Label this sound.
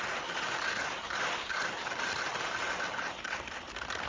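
skis on snow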